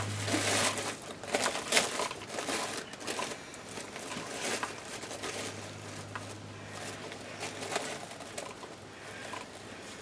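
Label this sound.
deco mesh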